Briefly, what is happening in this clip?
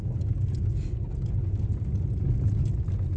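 Car driving on an unpaved dirt road, heard from inside the cabin: a steady low rumble of tyres and engine.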